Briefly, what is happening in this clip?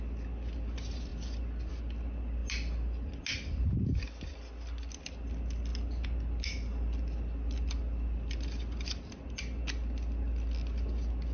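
Plastic parts of a Transformers Megatron action figure clicking, snapping and scraping as they are handled and folded from robot mode into jet mode.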